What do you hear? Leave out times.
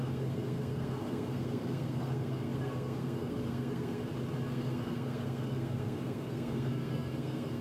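Steady, even low hum of aircraft engines heard from inside an airliner cabin.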